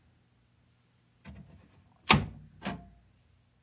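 Two sharp plastic clacks about half a second apart, the first louder, with a softer scrape just before them: a freshly 3D-printed part being pulled off the printer's build plate.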